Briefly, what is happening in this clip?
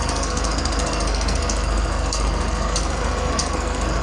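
Toyota Hiace's engine idling while the relays of an 8-channel LED flasher module click rapidly as they switch the grille lights in a chase pattern; the relay clicking is noisy.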